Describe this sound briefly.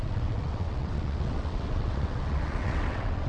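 Steady low rumble of outdoor street ambience.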